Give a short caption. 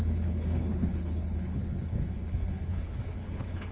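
A vehicle engine runs steadily with a low, even hum as the vehicle moves across a field.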